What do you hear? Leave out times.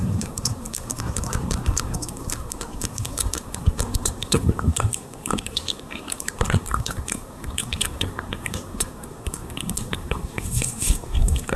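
Close-up ASMR mouth sounds.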